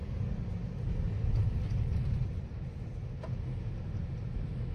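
Diesel truck engine and road noise heard from inside the cab while driving: a steady low rumble, swelling slightly for a second or two.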